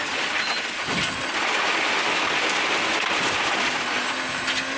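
Gravel and loose stones spraying against the underside and wheel arches of a rally car on a gravel stage, heard from inside the cabin as a dense, rain-like rattle that is loudest through the middle, with a sharp stone knock about three seconds in. The engine's steady note sits underneath near the start and end.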